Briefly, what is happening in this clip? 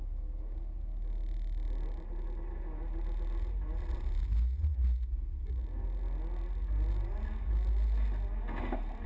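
Mini's four-cylinder engine heard from inside the stripped, bare-metal cabin, running at low revs with throttle blips that rise and fall.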